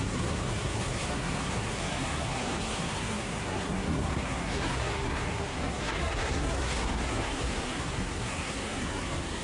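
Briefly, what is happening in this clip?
Thunderstorm over the sea: a steady wash of heavy rain and surf, broken several times by sharp cracks of thunder.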